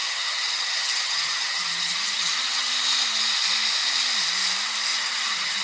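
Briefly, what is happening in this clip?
Whitewater river rapids rushing around a raft: a steady hiss of fast-moving water.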